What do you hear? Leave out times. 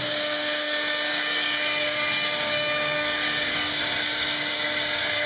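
CNC router spindle milling a relief into a wooden door panel: a steady whine from the spindle over the continuous noise of the bit cutting the wood.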